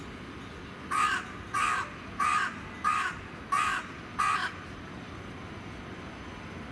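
A crow cawing six times in an even series, about one and a half caws a second, starting about a second in.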